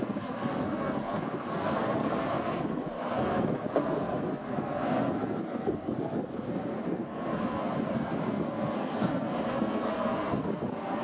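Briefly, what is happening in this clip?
Steady rush of wind over a moving camera's microphone, with road noise beneath it. The level swells and eases a little, but no single event stands out.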